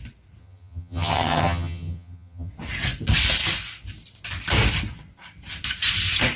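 Brown pattern paper rustling and a long curved tailor's ruler sliding over it and being shifted, in several short bursts, with a sharp knock a little past halfway.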